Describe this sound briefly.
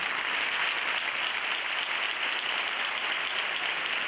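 Theatre audience applauding.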